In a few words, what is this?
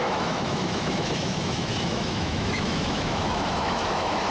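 freight train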